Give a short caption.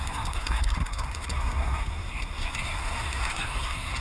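Steady low rumble and hiss of a boat under way at sea.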